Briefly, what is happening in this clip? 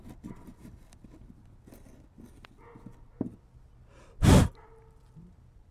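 A small metal tool scraping and tapping at charred graphite residue burnt into a wooden tabletop, with light clicks and scratches.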